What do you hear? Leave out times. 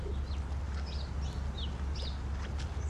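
Flock of California quail and sparrows feeding at close range, giving many short, high chirps scattered throughout, over a steady low rumble.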